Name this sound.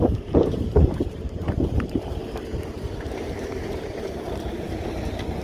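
wind noise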